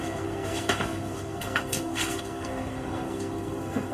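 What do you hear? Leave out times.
Metal clinks against a stainless steel cooking pot of boiling winter melon: a few light knocks.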